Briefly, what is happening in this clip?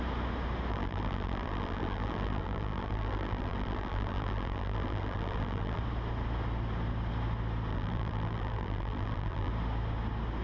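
Cessna 152's four-cylinder Lycoming engine and propeller droning steadily in flight, heard from inside the cockpit cabin.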